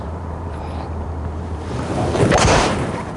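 A golf swing with a 2017 TaylorMade M2 hybrid (rescue) club: a brief rising swish of the club, then one sharp crack of clubhead on ball about two and a half seconds in. The ball is struck low on the face, a bottomed strike.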